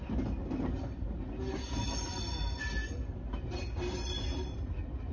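Railway carriage rolling along the track with a steady low rumble. It is cut by two stretches of high-pitched wheel squeal, about one and a half and three and a half seconds in.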